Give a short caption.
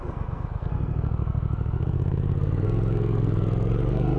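Triumph Speed Twin 1200's 1200 cc parallel-twin engine pulling away out of a roundabout.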